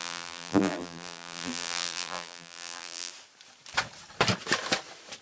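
Debris being handled: rustling with sharp knocks of wooden sticks and plastic sheeting. One knock comes about a second in, then a quick run of four knocks near the fourth and fifth seconds.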